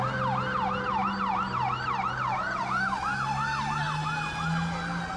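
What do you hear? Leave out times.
Fire engine sirens passing close.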